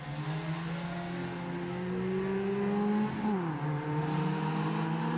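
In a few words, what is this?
race car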